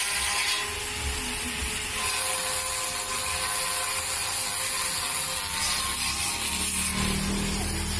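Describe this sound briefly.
Handheld rotary tool with an abrasive grinding stone, grinding out a hole in a steel motorcycle fuel tank.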